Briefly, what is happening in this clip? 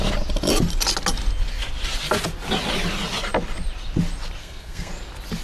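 Fluted pastry wheel rolling and scraping through thin dough on a wooden board.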